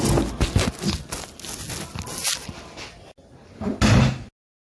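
Painted sample panels being handled and turned face down: irregular rustling and crinkling with several sharp knocks, then a short louder clatter before the sound cuts off abruptly near the end.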